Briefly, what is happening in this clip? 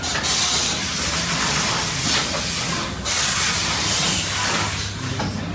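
Automated multi-layer fabric overlocking and cross-sewing machinery running.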